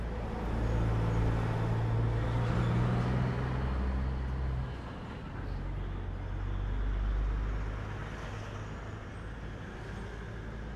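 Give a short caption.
Street traffic.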